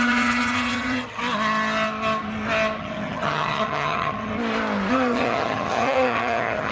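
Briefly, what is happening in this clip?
Rally car engines at full throttle on a tarmac stage: one car revving hard, its pitch climbing and dropping repeatedly through gear changes and lifts as it passes.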